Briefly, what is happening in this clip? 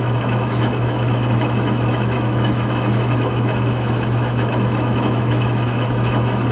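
Powermatic 143 14-inch band saw switched on with a click and running at speed: a steady motor hum under the whir of the blade and wheels.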